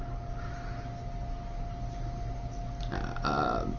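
Steady low electrical or room hum with a thin constant tone. About three seconds in, the man makes a short, throaty vocal sound lasting under a second.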